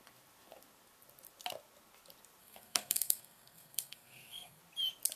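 Weimaraner puppy gnawing a chew bone: sharp clicks and crunches of teeth on the bone, loudest in a quick cluster about halfway through. In the last couple of seconds the dog gives several short, high-pitched whining cries as it chews.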